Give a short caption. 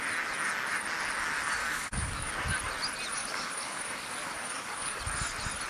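A large flock of lesser and greater flamingos calling, a dense, unbroken mass of calls from many birds at once, with a few low rumbles now and then.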